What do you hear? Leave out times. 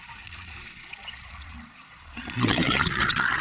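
Scuba diver breathing through a regulator underwater.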